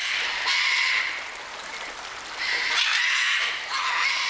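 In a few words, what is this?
parrot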